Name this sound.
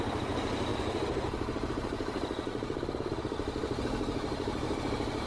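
motorcycle engine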